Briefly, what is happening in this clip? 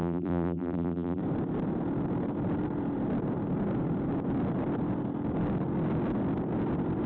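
Baja SSR200 dirt bike's engine running under way at fairly steady revs, with small rises and dips in pitch as it rides the trail.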